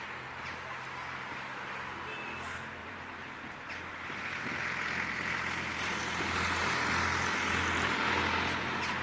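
A motor vehicle passing: a steady rumble and hiss that swells from about halfway through and eases near the end.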